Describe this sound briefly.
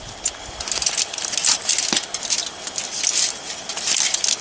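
Foil butter wrapper and a sheet of aluminium foil crinkling in repeated bursts as a block of butter is unwrapped and handled.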